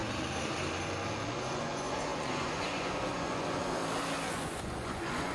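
Dirt-track Sportsman race car's engine running hard on the track, picked up by a camera mounted on the car. The engine note holds fairly steady over a constant rush of noise, dipping and climbing again briefly near the end.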